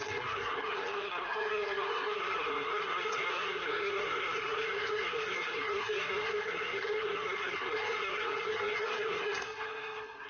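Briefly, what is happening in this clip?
Ferm FM760/300T metal lathe running with a steady whine.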